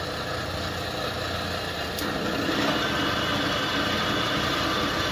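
Andry Chow Polamco TUG-40 geared-head engine lathe running, its spindle turning with the power cross feed engaged in reverse. A steady whir of gears and feed drive comes from the 7.5 hp machine, with a light click about one and a half seconds in, and then the sound gets a little louder.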